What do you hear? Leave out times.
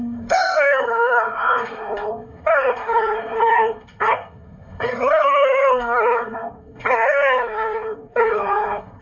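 Four-month-old Giant Schnauzer puppy howling.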